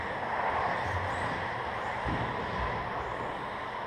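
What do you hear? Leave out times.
Several 1/10-scale RC stadium trucks racing on an indoor carpet track: a steady whir of motors and tyres.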